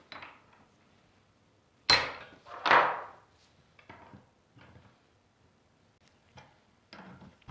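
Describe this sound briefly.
Metal workshop handling at a bench vise.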